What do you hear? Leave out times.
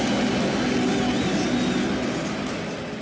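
Large football stadium crowd roaring.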